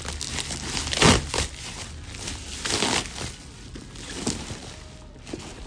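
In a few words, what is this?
plastic wrapping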